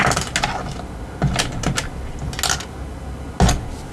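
Typing on a computer keyboard: short irregular runs of key clicks with pauses between them.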